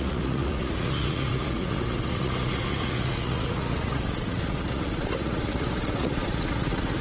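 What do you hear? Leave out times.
Scooter engine running while riding, with steady wind and road rush.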